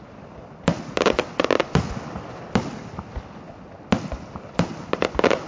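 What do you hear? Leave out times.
Castillo fireworks display: aerial shells and comets firing and bursting. The sound starts suddenly.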